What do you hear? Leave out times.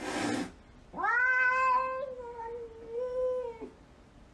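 A cat yowling at a window.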